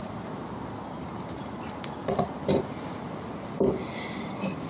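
Brown paper tape cut from the roll with scissors: a few sharp snips and clicks, then one loud sharp knock just before four seconds. A small bird's high, thin call falls in pitch near the start and again near the end.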